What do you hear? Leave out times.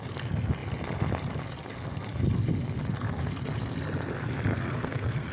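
Heavy rain falling on a wet concrete yard, splashing into puddles and standing water with a steady hiss and a few louder spatters.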